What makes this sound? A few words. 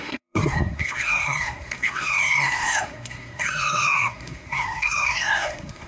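otter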